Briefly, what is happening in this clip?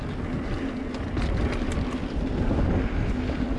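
Wind rushing over the microphone of a moving mountain bike as its tyres roll on a dirt trail, with scattered sharp clicks and rattles from the bike over rough ground.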